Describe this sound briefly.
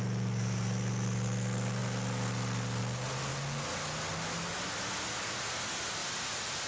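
Twin-turbo Ford Windsor stroker V8 running on a hub dyno. It holds a steady engine speed.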